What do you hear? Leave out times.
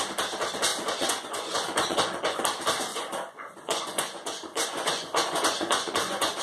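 Speed bag being punched in a fast, continuous rattle of hits against its rebound board.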